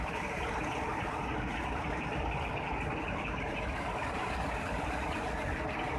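A river in spate, muddy floodwater rushing and churning in white water past the edge of a concrete causeway: a steady, even rushing noise with no breaks.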